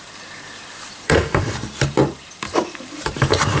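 Handling noise from an Umarex P08 Luger CO2 BB pistol: after a quiet start, a run of sharp clicks and knocks from about a second in as the pistol's parts are worked, with a few more near the end.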